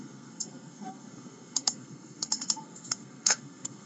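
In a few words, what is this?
keyboard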